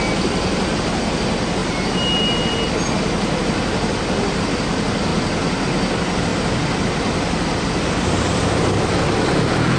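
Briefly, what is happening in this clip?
A convoy of emergency vehicles, ambulances, Red Cross box trucks and fire engines, driving past one after another.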